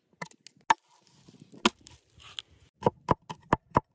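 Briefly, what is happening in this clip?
A heavy cleaver chopping garlic, carrot and ginger on a wooden board.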